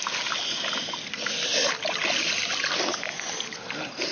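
Muddy water sloshing and splashing with irregular small wet clicks, as a person moves while lying in a shallow, waterlogged field ditch.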